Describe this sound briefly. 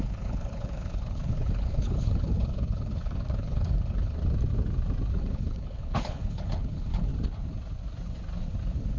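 Mahindra 575 DI tractor's diesel engine running under load as it hauls a trailer heaped with soil over grassy ground.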